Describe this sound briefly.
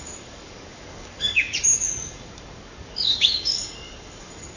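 Small songbirds chirping and singing.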